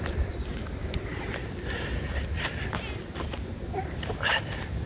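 Thuds and scuffs of a person doing a burpee with a push-up while wearing a 10 kg weight vest: hands and feet landing and jumping on a mat over concrete. There is one louder burst about four seconds in.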